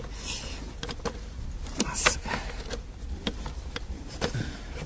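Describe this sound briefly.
Rubber air intake hose of a Renault Megane 2 being twisted and pushed onto its plastic fittings by gloved hands: rubbing with scattered irregular clicks and knocks.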